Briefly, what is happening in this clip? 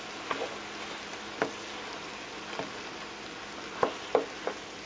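A spoon stirring oxtail and tripe in a square pan over a steady sizzle, with scattered clinks of the spoon against the pan.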